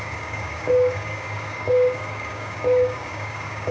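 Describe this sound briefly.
Film countdown leader beeps.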